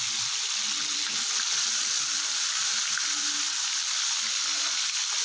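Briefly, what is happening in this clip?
Koi fish (climbing perch) frying in hot mustard oil in a kadai: a loud, steady sizzle of bubbling oil.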